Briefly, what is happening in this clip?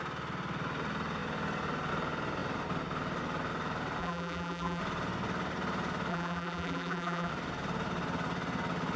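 Stationary diesel engine of a homemade 4x4 farm transporter, heard from on board, running steadily as the machine drives along. The even, knocking diesel beat stays at one speed throughout.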